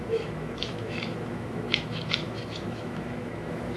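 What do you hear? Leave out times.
Origami paper squishy stuffed with a crumpled plastic bag, squeezed by hand.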